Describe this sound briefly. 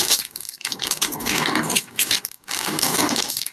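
Pokémon trading cards and their foil pack wrappers being handled.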